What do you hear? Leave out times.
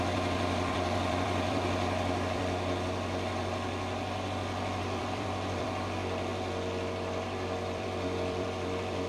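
BMW M5 F10's twin-turbo 4.4-litre V8 breathing through an Akrapovic exhaust, cold-starting.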